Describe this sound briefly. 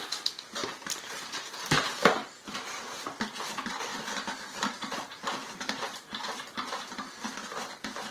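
Cardboard box and plastic packaging being handled: irregular rustling, crinkling and light knocks.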